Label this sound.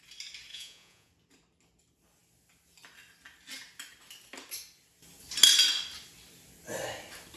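floor tiles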